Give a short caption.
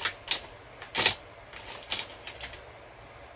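Scattered light clicks and taps of makeup items being handled.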